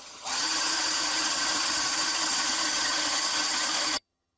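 Cordless drill drilling a hole in a mounting board: the motor starts softly, comes up to full steady speed about half a second in, runs evenly for more than three seconds, then cuts off suddenly.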